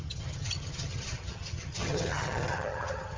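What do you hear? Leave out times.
Budgerigars chirping and chattering faintly.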